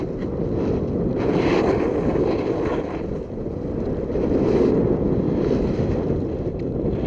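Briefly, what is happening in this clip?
Wind rushing over the microphone of a camera carried by a skier going downhill. Short hissing scrapes of skis on snow come and go.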